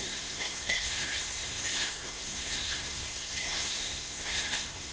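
Chicken pieces sizzling steadily in an aluminium pot over a gas burner, with a spoon scraping against the pot a few times as they are stirred.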